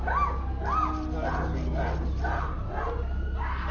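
A woman wailing in short, repeated rising-and-falling cries, about two a second, growing fainter after the first couple of seconds: an emotional breakdown, crying and screaming, on hearing a life sentence.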